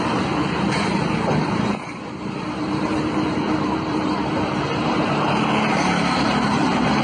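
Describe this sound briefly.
Street noise with traffic running by.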